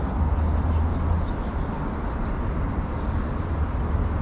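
Steady low rumble of urban outdoor background noise, with a few faint short ticks.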